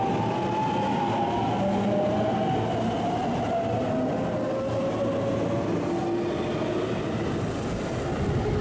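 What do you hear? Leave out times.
JR West electric commuter trains running at the station: a loud, steady rolling rumble of wheels on rail.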